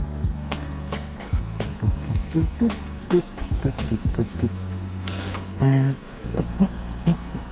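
Loud, steady, high-pitched chorus of insects in the mangroves, with scattered light clicks from a rod and baitcasting reel being handled.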